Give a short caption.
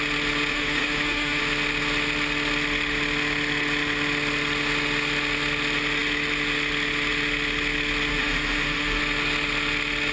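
Paramotor engine and propeller running at a steady throttle, a constant drone that holds the same pitch and level throughout.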